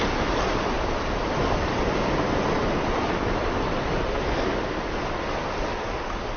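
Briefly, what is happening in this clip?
Ocean surf washing over rocks.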